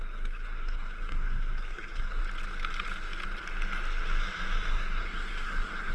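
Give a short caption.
Drift trike's hard plastic rear wheels rolling and sliding on asphalt in a steady scraping hiss, with wind buffeting the microphone as the trike runs downhill.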